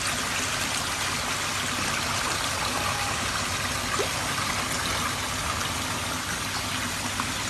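Steady running water, pouring and trickling into a koi pond.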